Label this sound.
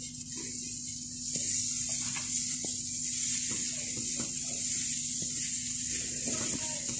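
frying batter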